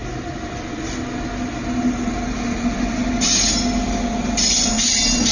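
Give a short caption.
WAG-9H electric locomotive running past close by, its steady electric hum growing louder as it nears.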